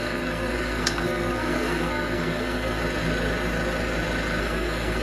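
Steady background hiss and low hum with no clear event, and a single faint click about half a second in.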